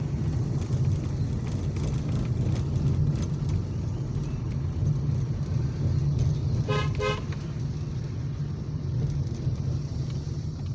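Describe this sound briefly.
Car driving on a narrow road, heard from inside the cabin: a steady low rumble of engine and tyres.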